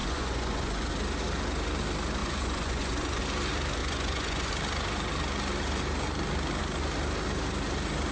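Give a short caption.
Helicopter at close range, its turbine engines and rotor running steadily: a fast low rotor beat under a high whine.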